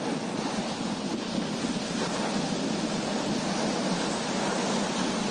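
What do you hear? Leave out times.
Surf breaking on the beach: a steady rushing wash that swells with each breaking wave.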